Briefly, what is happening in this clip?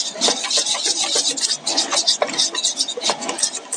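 Wire whisk beating thick gram-flour (besan) batter in a stainless steel bowl, in rapid, rhythmic strokes that scrape and tick against the steel, mixing the batter to an even consistency.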